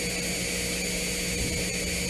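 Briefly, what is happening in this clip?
Steady rushing noise with a constant hum and thin whine beneath it, unchanging throughout: the ambient audio feed of an outdoor ranch webcam.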